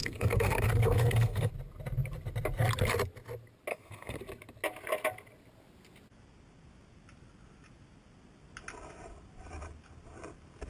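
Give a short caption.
Water sloshing and splashing against an underwater camera on a pole, with knocks, rattles and scrapes on the camera and its frame as it is handled and moved in the water.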